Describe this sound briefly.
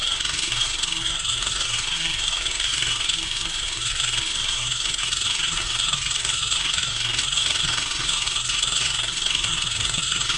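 Engine of a motorized outrigger boat (bangka) running steadily while under way, with no change in speed.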